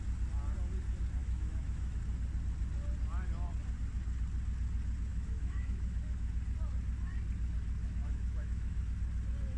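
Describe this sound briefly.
A narrowboat's diesel engine idles with a steady, fast low chugging, while water gushes through the lock's upper gate paddles as the chamber fills.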